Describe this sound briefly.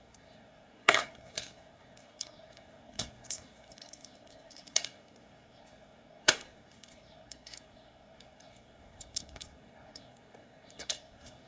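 Irregular sharp clicks and light clacks of small plastic and metal parts of a 1/28-scale RC car chassis being handled and pulled apart by hand. A few louder knocks stand out.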